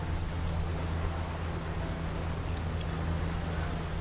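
Steady wind and sea noise, with a low, steady hum underneath.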